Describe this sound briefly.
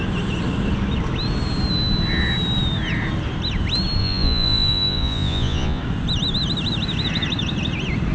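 A person whistling shrilly to a flying pigeon flock.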